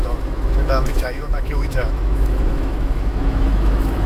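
Cabin noise of a moving Tata Tiago diesel hatchback: a steady low rumble of engine and tyres, with short snatches of a man's voice.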